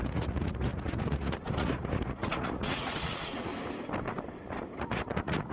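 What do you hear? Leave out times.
Heavy wind buffeting on the rider's head-worn camera microphone as a B&M wing coaster train runs at speed.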